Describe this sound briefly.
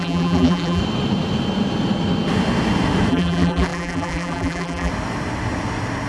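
Dassault Falcon 8X business jet's three tail-mounted jet engines running at taxi power: a steady high whine over a dense rumble. The sound shifts abruptly several times as one take gives way to the next.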